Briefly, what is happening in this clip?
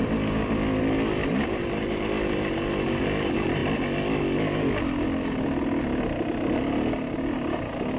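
Dirt bike engine, heard close up from the rider's own machine, revving up and down as it is ridden hard along a wooded trail. Its pitch keeps climbing and dropping with the throttle and gear changes.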